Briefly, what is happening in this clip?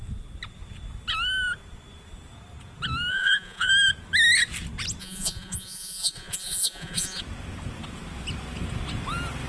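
Baby macaque whimpering: short, high, plaintive cries that rise and curl down, repeated in clusters.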